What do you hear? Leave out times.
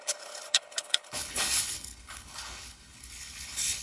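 Razor blade scraper scraping old gasket residue and grime off a glass pane, in a run of short, irregular rasping strokes.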